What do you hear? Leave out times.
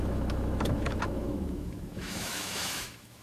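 Handling at a car with its tailgate open.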